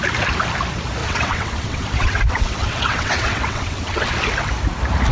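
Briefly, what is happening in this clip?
Small waves lapping faintly on a gravel lakeshore: a few soft splashes over near silence.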